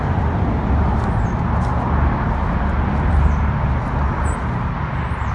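Outdoor ambience while walking: footsteps over dry leaf litter and grass, a steady low rumble on the microphone, and a few short, faint, high bird chirps scattered through.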